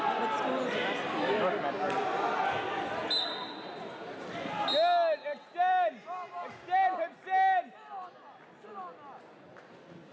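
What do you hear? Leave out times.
Gym crowd chatter.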